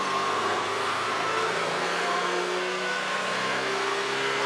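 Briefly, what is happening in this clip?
Exhaust note of a Subaru Impreza Sports Wagon's 1.5-litre flat-four, free-revved while standing with a warm engine.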